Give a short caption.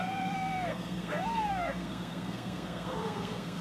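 A kitten meowing.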